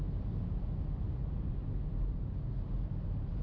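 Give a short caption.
Steady low rumble of tyre, road and engine noise inside a moving car's cabin, driving through a road tunnel on a slightly rough road surface.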